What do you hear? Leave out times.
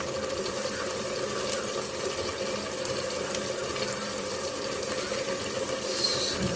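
Steady hiss of a pot of spicy potato stew simmering on the stove.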